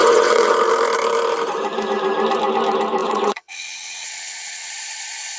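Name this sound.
milling machine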